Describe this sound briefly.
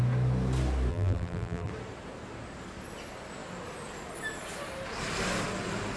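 City street traffic.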